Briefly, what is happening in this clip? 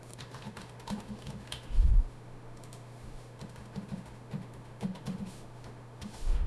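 Typing on a computer keyboard: irregular key clicks as text is entered.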